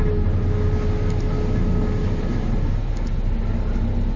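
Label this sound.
ferry engine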